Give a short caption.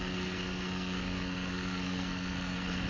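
Microlight trike's engine and pusher propeller droning steadily in flight, with wind rushing over the microphone.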